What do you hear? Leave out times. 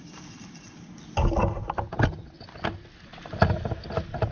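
Camera handling noise.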